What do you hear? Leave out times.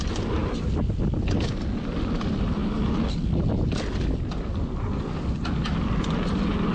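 Wind rushing over the action-camera microphone while a Commencal Supreme DH downhill mountain bike rolls fast down a dirt trail, its tyres on the dirt and the bike rattling, with frequent sharp knocks as it hits bumps and roots.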